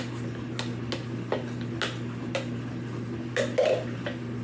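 Irregular clinks and taps of kitchen dishware as a beaten egg is emptied from a plastic measuring cup into a mixing bowl and the cup is taken to the sink, with the loudest clatter a little before the end, over a steady low hum.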